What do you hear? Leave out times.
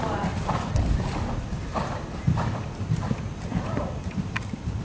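Hoofbeats of a ridden horse moving around an indoor arena on sand footing.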